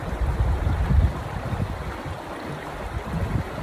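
Creek water running over rocks: a steady wash of water noise, with a few low rumbles in the first second or so.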